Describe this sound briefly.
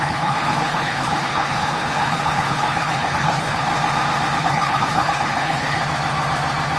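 2010 Yamaha Stratoliner Deluxe's 1854 cc air-cooled V-twin idling steadily through its aftermarket Freedom exhaust, with an even, rapid low-pitched pulse.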